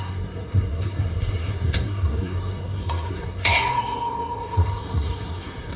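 Metal spoons and a ladle clinking against ceramic bowls and an aluminium pot as noodle soup is ladled and eaten. There are a few scattered clinks; the loudest, about three and a half seconds in, rings on for a couple of seconds.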